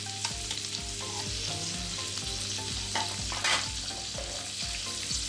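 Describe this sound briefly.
Pork, squash and string beans sizzling steadily in a frying pan as they are stirred with a metal spoon, with scattered sharp clinks of the spoon against the pan.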